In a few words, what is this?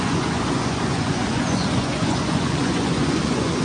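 stream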